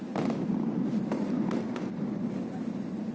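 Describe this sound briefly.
Aerial firework shells bursting.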